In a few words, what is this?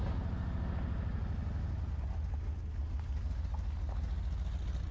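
car engine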